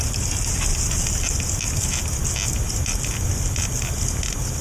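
Steady low wind rumble on the microphone, with a scatter of faint, irregular crackling ticks over it.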